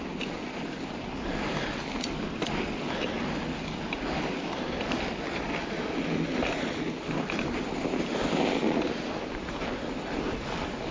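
Mountain bike on Schwalbe Ice Spike studded tires rolling over packed snow: a steady rush of tyre and wind noise, with scattered sharp clicks and knocks from the bike going over bumps.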